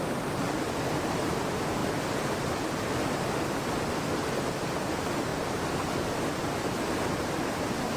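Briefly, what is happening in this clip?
Small rocky stream cascading over boulders: a steady, unbroken rush of water.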